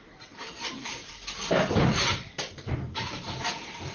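Metal putty knife scraping loose, peeling paint off a plastered wall in irregular strokes, the loudest about two seconds in. The flaking paint is being stripped back so it stops lifting further.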